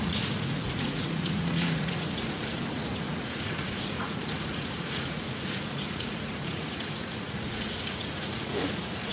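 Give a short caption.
Salmon steak frying in oil in a cast iron skillet: a steady sizzle with many small pops and crackles of spattering fat.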